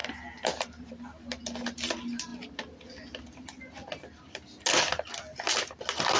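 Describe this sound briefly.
A plastic bag of dual-line floss picks being handled and opened: scattered crackles and crinkles of the plastic packaging.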